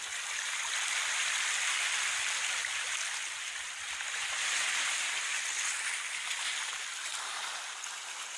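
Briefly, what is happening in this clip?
Water splashing and sloshing from a Newfoundland dog swimming and towing a finned snorkel diver.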